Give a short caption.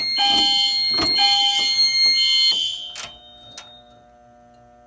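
Fire alarm sounders blaring in a repeating pulsed pattern of high tones.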